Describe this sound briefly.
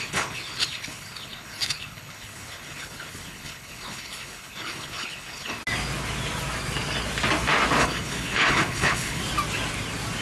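Domestic chickens, a hen with her chicks, clucking and calling in short bursts.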